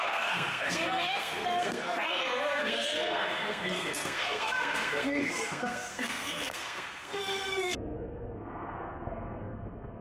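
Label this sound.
RC truck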